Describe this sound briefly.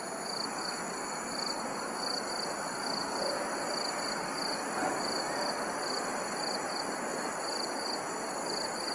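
Crickets and other night insects chirping without a break, a fast pulsing high chirp over steady high trills, with a steady rushing hiss beneath.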